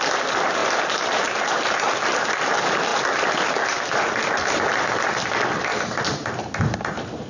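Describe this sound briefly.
Audience applauding.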